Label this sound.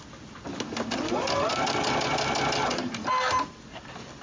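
sewing machine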